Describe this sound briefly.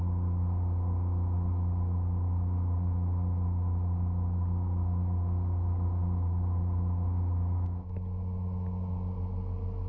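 A 52cc two-stroke outboard engine running steadily at cruising speed, pushing the kayak along.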